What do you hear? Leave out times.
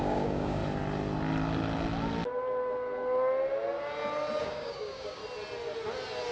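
Racing motorcycle engines at high revs: first a bike running hard through a bend.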